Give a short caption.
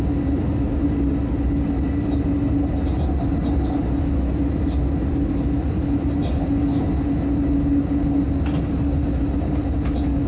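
Steady running noise inside a locomotive's cab while it travels on its own without wagons: a constant deep rumble with a steady hum over it and a few faint clicks.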